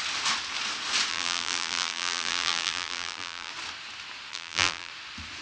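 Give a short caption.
Rustling and crinkling of a plastic bag and crumpled brown packing paper being handled in a cardboard box.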